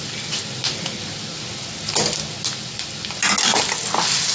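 Metal spoon clicking a few times against a steel kadai, then a louder burst of scraping and clinking about three and a half seconds in as it starts stirring spiced mashed potato.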